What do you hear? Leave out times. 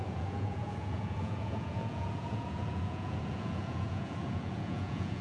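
Sydney double-deck electric train pulling out and accelerating.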